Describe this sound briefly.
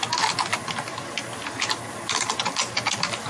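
Typing on a computer keyboard.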